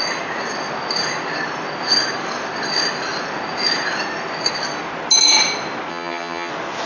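Metal spoon stirring liquid pectin glazing jelly in a ceramic bowl, ticking lightly against the bowl about twice a second. A little past five seconds in, a loud clink with a short ring as the spoon is set down against the bowl.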